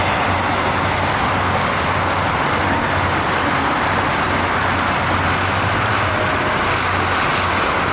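Twin Suzuki outboard motors running at low speed, a steady low drone under an even hiss.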